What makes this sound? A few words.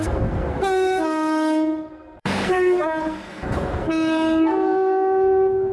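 train horn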